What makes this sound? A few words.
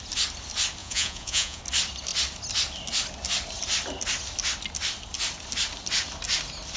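spray bottle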